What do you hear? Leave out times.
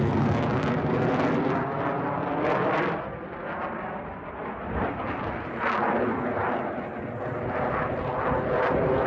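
Eurofighter Typhoon's twin turbofan engines heard from the ground as the jet flies display passes.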